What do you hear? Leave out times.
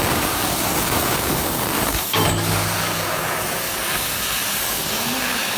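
3 kW fiber laser cutting 3 mm stainless steel: a loud, steady hiss from the cutting head's gas jet and the cut, with a few sharp clicks.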